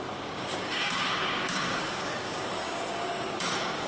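Steady factory hum with three sharp metal clanks, about a second in, shortly after, and near the end, as a forklift moves a stack of metal ingots at a furnace loading door.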